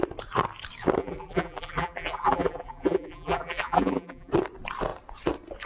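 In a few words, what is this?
ice chewing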